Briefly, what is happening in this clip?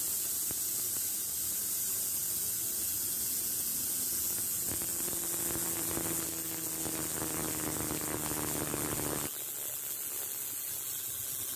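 Bicycle rear hub freewheeling as the wheel spins, its pawls and ratchet making a loud, high-pitched buzz of rapid clicks.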